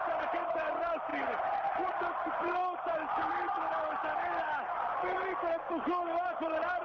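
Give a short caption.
A male radio football commentator talking fast and without pause in Spanish, in a high, raised voice, just after a goal.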